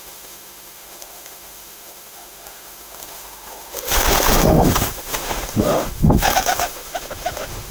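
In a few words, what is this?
pigeon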